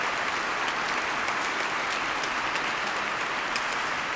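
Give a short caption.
Concert audience applauding.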